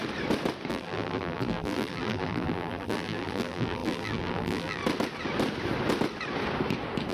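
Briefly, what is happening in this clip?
Fireworks display.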